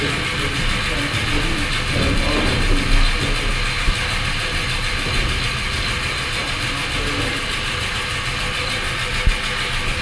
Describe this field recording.
soundmap international, social ambiences/ listen to the people - in & outdoor nearfield recordings